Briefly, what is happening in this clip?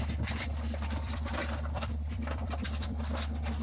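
Light handling noises, scattered clicks, scuffs and short scratchy rustles, from a spray bottle and rag being picked up and used on a car's engine bay, over a steady low hum.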